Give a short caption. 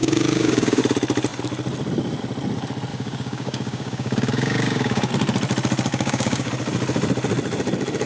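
Suzuki LTZ 400 quad's single-cylinder four-stroke engine revving up and down repeatedly as the quad churns through snow and mud.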